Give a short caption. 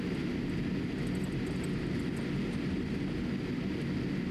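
Boeing 787-8 jet airliner taxiing, heard from inside the cabin: a steady low engine-and-rolling rumble with a faint steady whine above it.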